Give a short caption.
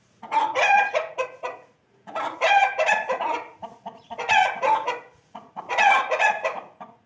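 Chicken calling over and over.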